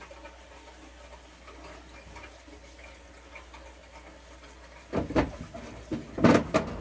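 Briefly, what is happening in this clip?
Hot water tap running and spitting as air is pushed out of the tankless water heater's chambers and lines after the filter change. A steady hiss of flow.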